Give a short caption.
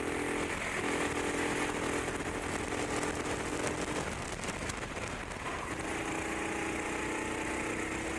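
Racing kart engine running hard, heard from the driver's seat. Its revs climb steadily along the straights and fall away sharply when the driver lifts for corners.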